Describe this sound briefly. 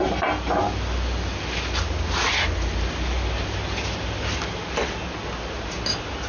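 Bisque-fired ceramic bowls and dishes clinking and knocking against each other as they are lifted out of the kiln and set down on a stack. The hits are scattered.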